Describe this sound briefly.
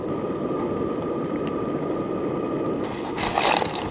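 Clams boiling in white wine in a wok over a high gas flame: a steady bubbling hiss.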